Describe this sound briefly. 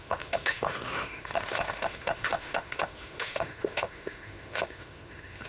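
Knives chopping on wooden cutting boards.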